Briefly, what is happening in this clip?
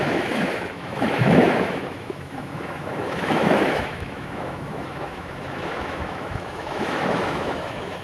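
Ocean surf.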